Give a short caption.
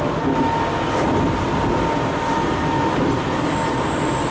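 Seibu New 101 series resistance-control electric train running, heard from inside the passenger car.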